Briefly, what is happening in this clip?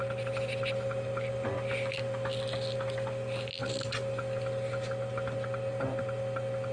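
A steady low electrical hum, with faint ticking and a few sharper clicks as a knife works along the bones of a marbled sole being filleted.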